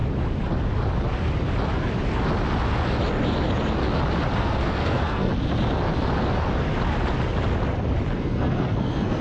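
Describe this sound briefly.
Loud, steady rumbling noise of a moving vehicle, with wind buffeting the microphone.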